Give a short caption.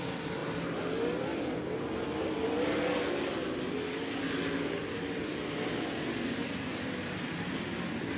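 A pack of winged dirt-track sprint cars racing at full throttle, with several V8 engines at once rising and falling in pitch as they power through the turns.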